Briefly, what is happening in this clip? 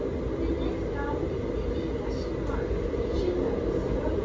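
Steady low running rumble of an electric light-rail tram moving at about 40 km/h, heard from inside the car.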